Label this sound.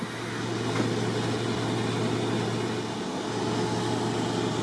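steam vent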